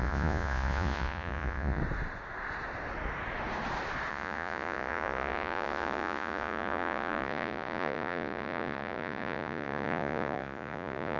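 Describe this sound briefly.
F-16 fighter jets' engines.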